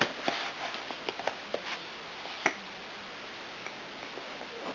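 Handling noise: faint irregular clicks and taps of fingers on a handheld device, over a low steady hiss, with the sharpest tap about two and a half seconds in.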